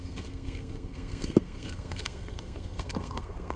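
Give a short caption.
Low wind rumble on the microphone under a steady motor hum, with scattered clicks and taps of fishing tackle being handled from a tackle bag.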